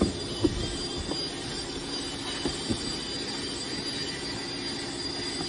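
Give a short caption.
Steady machine hum with a constant high-pitched whine, as from running workshop machinery.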